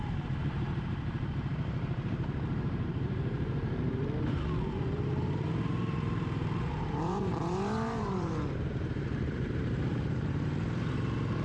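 Several motorcycles riding in a group, engines running with a steady drone. Several bikes rev up and back down about seven and a half seconds in, their pitches rising and falling together.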